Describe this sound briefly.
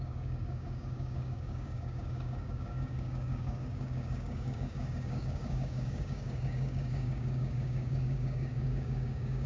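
Engines of classic and muscle cars running at low speed as the cars roll past one after another: a steady, deep engine sound.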